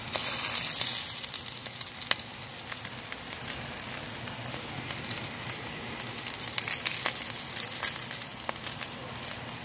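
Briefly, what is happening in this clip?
Hot oil sizzling in a frying pan around egg-coated patties shallow-frying.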